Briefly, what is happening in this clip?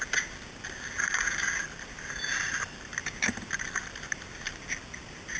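Cardboard box and plastic tool packaging handled with gloved hands: scattered rustles, scrapes and clicks.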